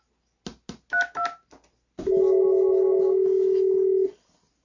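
The last few touch-tone (DTMF) digits keyed on a telephone, with a couple of short clicks, then a steady telephone ringback tone for about two seconds: the call to the freshly repaired line going through and ringing.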